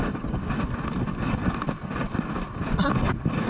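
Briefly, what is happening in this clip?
Footsteps and handling knocks from a camera carried at a walk: irregular thumps over a steady outdoor rumble.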